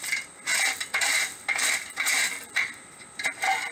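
Screed bar dragged back and forth through 3/4-inch washed stone, the gravel scraping and clattering in quick strokes of about two a second as the setting bed is levelled.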